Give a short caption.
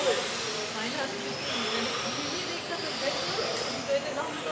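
Electric 1:10 RC touring cars racing on an indoor track: high-pitched motor whines that rise and fall as the cars accelerate and brake, with a few sharp knocks along the way.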